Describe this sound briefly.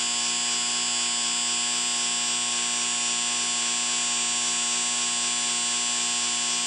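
Electric football game board switched on and vibrating: a loud, steady electric buzz that drives the miniature player figures down the field.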